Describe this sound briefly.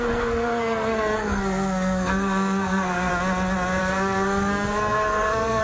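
TaG Restricted kart's 125cc two-stroke engine running hard through a lap. The pitch drops several times as it comes off the throttle for corners and climbs again as it accelerates out.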